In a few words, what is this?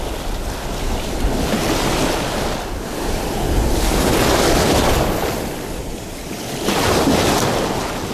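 waves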